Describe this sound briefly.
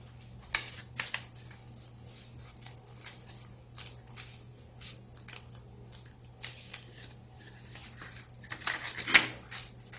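Pleated craft paper rustling and crackling as the folded stack is squeezed and pressed between the fingers.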